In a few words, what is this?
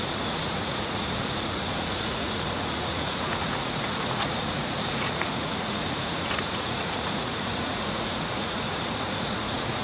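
insects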